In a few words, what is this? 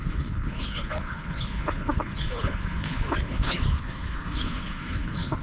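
chicken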